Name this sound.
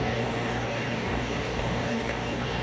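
appliance hum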